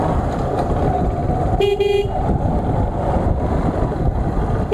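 Bajaj Pulsar 135 LS motorcycle riding off, with a steady engine rumble and wind noise, while a horn beeps twice, each about half a second long and roughly three seconds apart.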